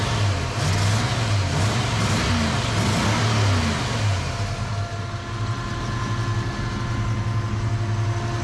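Turbocharged 302 V8 engine revved up and down several times, then settling into a steady idle about halfway through.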